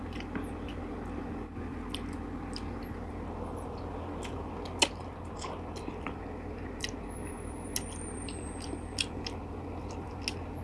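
Close-up chewing and gnawing on adobo-braised chicken feet, with short wet mouth clicks every second or so over a steady low hum.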